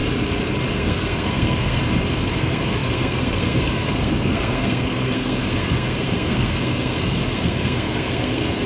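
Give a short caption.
John Deere 7530 tractor's six-cylinder diesel engine running steadily under load while pulling a reversible plough, with a thin steady whine over the engine.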